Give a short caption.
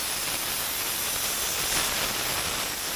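ArcDroid portable CNC plasma cutter cutting scrap sheet steel: a loud, steady hiss.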